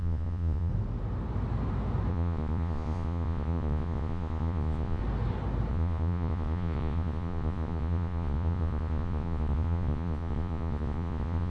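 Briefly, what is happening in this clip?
Road noise inside a moving car: a steady low rumble of engine and tyres.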